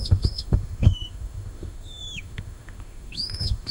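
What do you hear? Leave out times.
Shepherd's whistle commands to a working sheepdog.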